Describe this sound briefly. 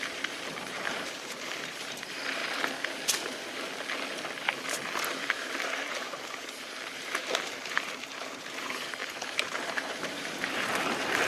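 Mountain bike rolling over a dirt and rocky singletrack trail: a steady tyre rumble.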